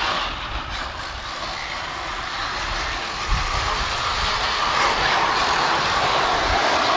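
Electric RC off-road cars racing on a dirt track: a steady high whine of motors and hiss of tyres on dirt, growing louder in the second half as the cars come close.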